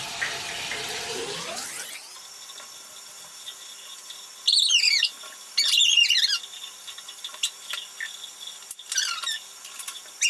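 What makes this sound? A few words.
puppy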